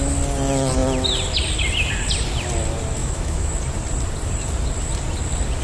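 A flying insect buzzes close by for about the first second, its pitch wavering as it moves, then a few quick downward-sweeping bird chirps come about two seconds in, over a steady high whine and low outdoor background noise.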